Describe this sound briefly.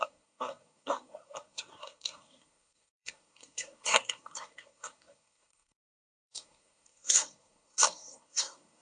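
Wet chewing and lip-smacking of a spicy papaya salad with raw salmon, eaten by hand, made of many short clicks and crackles.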